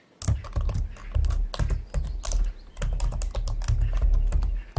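Typing on a laptop keyboard: a quick, irregular run of key clicks that starts about half a second in and stops just before the end.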